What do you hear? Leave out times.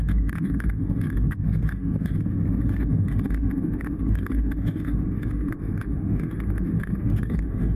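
Bicycle riding noise picked up by a bike-mounted camera: a steady rumble of tyres rolling on a dirt road with the bike rattling.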